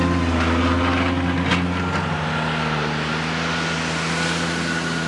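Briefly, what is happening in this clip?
Ventrac 4500 compact tractor engine running steadily under load, its pitch shifting now and then, with stretches of hiss as the V-blade shoves snow.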